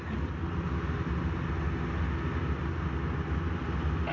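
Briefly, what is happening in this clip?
Several Type 74 tanks driving in formation, their diesel engines running steadily.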